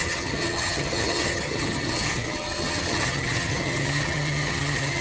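Electric countertop blender running steadily, pureeing sweet corn kernels with a little water into a smooth batter.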